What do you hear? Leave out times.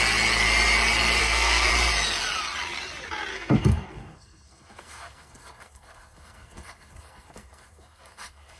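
Handheld electric polisher with a foam pad running steadily as it buffs the painted fiberglass wing surface up to a high shine.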